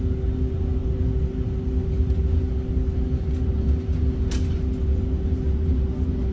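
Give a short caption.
Tram heard from inside the passenger car while moving: a steady low rumble with a constant electric hum.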